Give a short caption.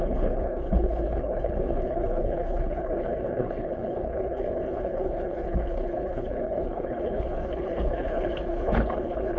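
Boat engine running steadily, heard underwater through a waterproof camera housing: a constant hum made of several held tones, with scattered faint clicks and pops.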